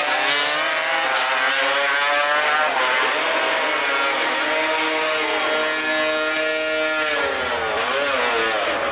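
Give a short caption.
Two two-stroke drag motorcycles launching and accelerating hard down the strip. The engines climb in pitch and drop back at each gear change several times, the two engines' notes crossing each other.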